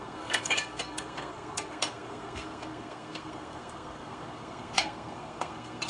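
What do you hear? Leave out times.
Hand socket ratchet clicking in short runs with pauses, turning down the lower mounting bolt of a motorcycle air shock.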